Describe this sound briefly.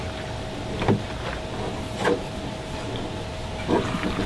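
Hose and plastic plumbing fittings being handled and pushed together, giving a scattered series of short knocks and clicks over a steady background hum.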